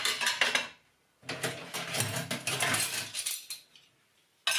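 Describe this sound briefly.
Dishes, glasses and cutlery clattering in a kitchen sink as they are washed.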